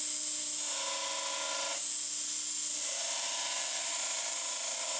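Belt grinder's abrasive belt grinding down the end of a forged damascus steel bar, reducing its diameter: a steady grinding hiss whose tone shifts a few times in the first three seconds.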